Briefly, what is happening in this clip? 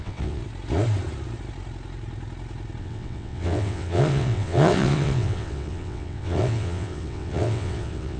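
Sport motorcycle engine idling, with short sharp throttle blips over and over, often two or three close together. Each rev rises and drops back quickly to idle.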